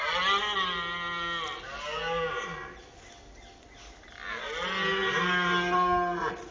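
Red deer stag roaring in the rut: two long, deep roars, the first breaking in two about one and a half seconds in, the second starting about four seconds in.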